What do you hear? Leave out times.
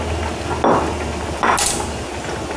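Scattered clinks and knocks of a ceramic bowl and metal tongs against a stainless steel pot as the bowl is dipped into hot water to warm it.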